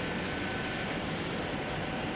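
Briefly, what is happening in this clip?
Regenerated rice production line running: the steady, loud noise of the stainless-steel belt dryer, conveyors and their electric motors, with a faint steady whine.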